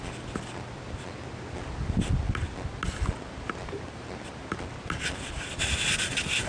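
Handling noise from fishing gear: scattered sharp clicks and knocks with rubbing, and a short rasping rustle about five and a half seconds in.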